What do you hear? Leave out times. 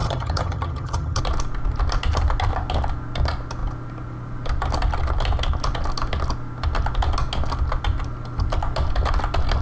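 Typing on a computer keyboard: a fast, uneven run of key clicks broken by short pauses, over a low steady hum.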